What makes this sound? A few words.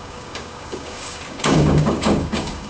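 door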